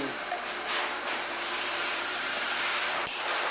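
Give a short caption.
Long metal tool working inside a Mustang manual door mirror housing during disassembly.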